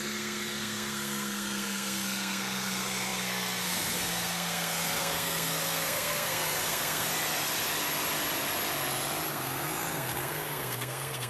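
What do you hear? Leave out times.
John Deere farm tractor's diesel engine running at full throttle, hauling a pulling sled. A high steady whistle runs over the engine.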